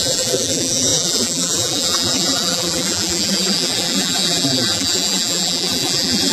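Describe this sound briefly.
Steady hiss of a portable gas burner running, over the broad rush of seawater flowing past.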